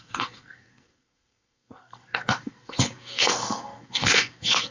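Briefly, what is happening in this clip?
A sheet of paper being folded and creased by hand: irregular bursts of paper crinkling and rustling, broken by short pauses.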